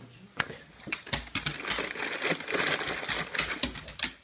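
Plastic bag crinkling and rustling as a dog noses into it in a refrigerator drawer, with sharp clicks and knocks mixed in. It starts about half a second in and cuts off suddenly near the end.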